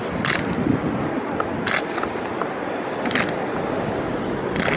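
Rugby players slapping in unison, four sharp cracks evenly spaced about a second and a half apart, over a steady rush of wind noise.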